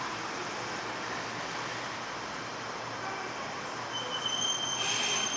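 Electric train approaching along the line, a steady rumble of running noise. About two-thirds in, a high, steady, thin squeal sets in, with a brief hiss at its loudest point.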